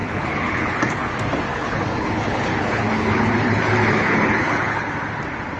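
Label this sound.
traffic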